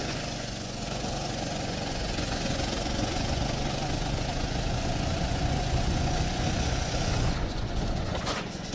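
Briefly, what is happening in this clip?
Go-kart engine running hard under full throttle, heard from the kart itself.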